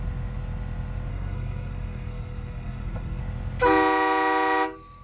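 One deep, loud blast of about a second from Horn Blasters Union Pacific air train horns fed by an onboard compressor and air tank, several tones sounding together as a chord. It starts sharply about four seconds in over a steady low rumble and cuts off abruptly.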